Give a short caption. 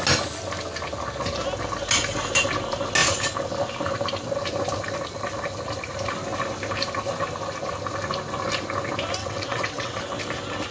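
A pot boiling on the stove, a steady bubbling hiss, with scattered sharp clinks of utensils against dishes.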